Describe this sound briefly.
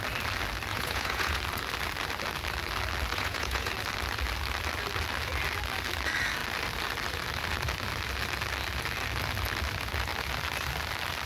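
Steady rain falling on wet paving and the lake, a dense, even patter of drops, with a steady low rumble underneath.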